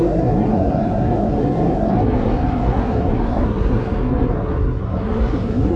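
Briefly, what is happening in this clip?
Strong wind rushing over the microphone of a paraglider in flight, a loud steady rush that wavers slightly in strength.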